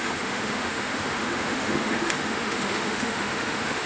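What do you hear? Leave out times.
Potato spring rolls deep-frying in hot oil: a steady sizzle with scattered small pops and crackles.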